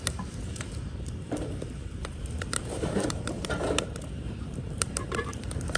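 Open wood fire crackling, with irregular sharp pops over a steady low rumble. About halfway through there is a stretch of rustling handling noise as the pot on the stove is worked.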